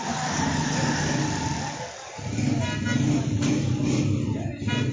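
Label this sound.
traffic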